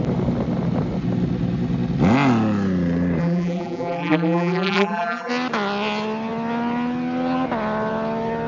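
Drag-racing motorcycle engine held at steady revs, then launching hard about one and a half seconds in. Its pitch climbs as it accelerates, dropping sharply at two upshifts a couple of seconds apart.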